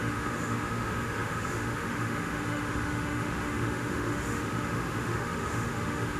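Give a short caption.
Juvenile red-bellied woodpecker calling for its parent.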